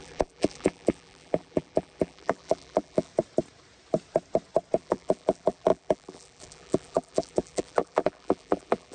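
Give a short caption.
A cleaver chopping through minced chicken and diced bell peppers onto a wooden cutting board.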